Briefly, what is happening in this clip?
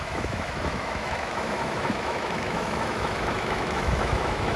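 Mercedes-Benz Actros 2445's 450 hp Euro 6 diesel, a 12.8-litre straight-six, idling with a steady hiss over an uneven low rumble.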